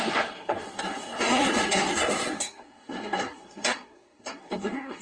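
Scraping and rustling of snow and camping gear being handled, playing from a television, in irregular bursts.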